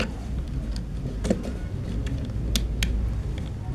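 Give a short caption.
Scattered light clicks and taps of a screwdriver and wire against a contactor's plastic terminal block, about six spaced irregularly, as a neutral wire is fitted to the coil terminal and its screw tightened.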